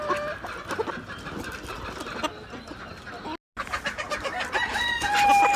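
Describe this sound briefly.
Chickens clucking while they peck azolla from a hand through wire mesh.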